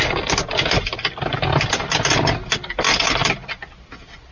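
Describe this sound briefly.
Plastic trim cover on a 2004 Volvo V70's centre console being pried loose from its clips with a plastic trim removal tool: irregular plastic clicks, knocks and rattles.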